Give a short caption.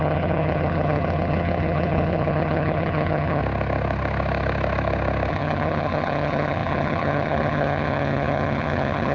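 Airbus H145 helicopter approaching to land and descending overhead: continuous rotor and turbine sound with a steady whine.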